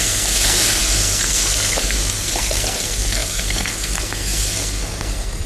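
Tap water running over hands into a metal sink during hand-washing, a steady splashing hiss that dies away near the end.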